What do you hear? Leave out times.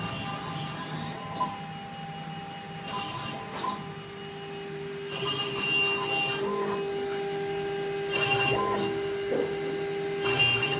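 Mini CNC engraving machine cutting a brass seal.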